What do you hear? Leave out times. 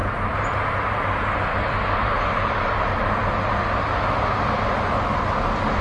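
Diesel locomotive engine running with a steady low hum as the locomotive approaches slowly.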